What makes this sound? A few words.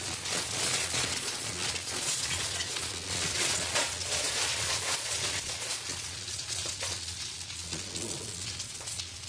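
frying chicken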